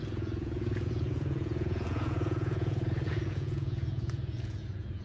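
A small engine running steadily, with a low, rapidly pulsing drone that swells a little about two seconds in and eases off again.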